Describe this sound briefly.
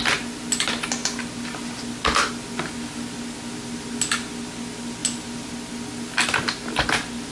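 Computer keyboard typing.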